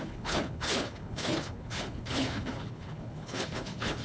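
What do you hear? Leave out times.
A cat digging and raking in a litter box filled with large hinoki-wood pellet litter.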